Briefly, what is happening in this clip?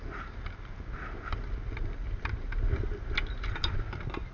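Handling noise.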